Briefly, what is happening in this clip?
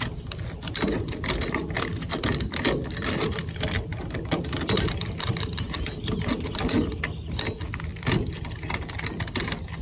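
Hands working the plastic parts of a tripod head, screwing an extender piece on: small irregular clicks and knocks, a few sharper than the rest, over a steady faint high tone.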